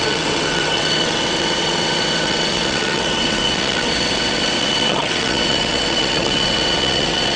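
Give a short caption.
LS compact tractor's diesel engine running at high throttle to drive a hydraulic auger.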